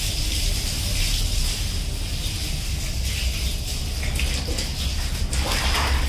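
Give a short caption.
Pressurised water jet from a hose nozzle spraying the fins of a window air conditioner's condenser coil, a steady hiss of spray that washes the dust out of the coil.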